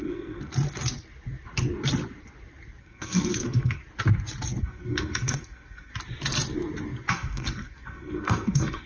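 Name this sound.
pouring liquid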